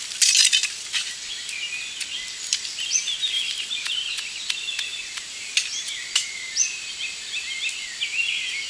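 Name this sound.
shovel, birds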